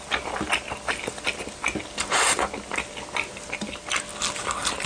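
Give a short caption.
Close-miked biting and chewing of a pan-fried Korean pancake (pajeon): irregular crisp crunches and wet chewing, with a few louder crunches and some quieter stretches.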